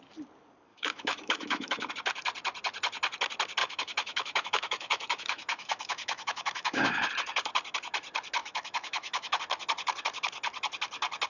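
Knife blade scraping birch bark in rapid, regular strokes, several a second, starting about a second in.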